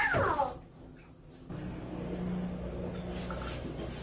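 A toddler's short, high-pitched squeal that slides down in pitch, lasting under a second. Then, a little under two seconds in, a steady low hum starts.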